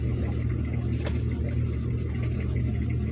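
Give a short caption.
A person drinking water from a plastic bottle: faint sips and swallows over a steady low hum.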